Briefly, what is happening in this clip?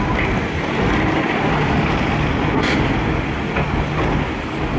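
Car ferry unloading: a steady low rumble of the ship's engines and of cars driving off the vehicle deck, with a few sharp clunks from the steel loading ramp.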